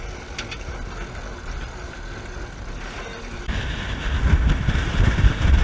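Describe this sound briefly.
Steady wind and water noise aboard a sailing yacht.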